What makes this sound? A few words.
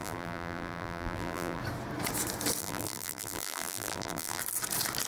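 card pack wrapper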